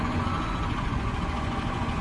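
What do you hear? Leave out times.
Heavy diesel machinery engine running steadily.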